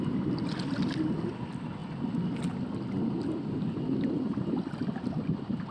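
Shallow water sloshing and lapping around a man wading and groping along the muddy bottom by hand, an uneven watery rush with a few faint splashes about half a second in.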